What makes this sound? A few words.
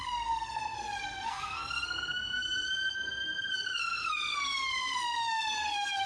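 ambulance siren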